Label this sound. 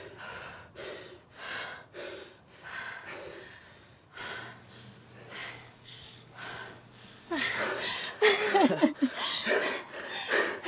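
breathing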